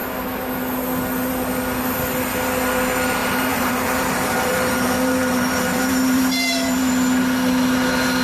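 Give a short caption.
2TE25KM twin-section diesel-electric freight locomotive running as it approaches and passes, its engine drone growing steadily louder.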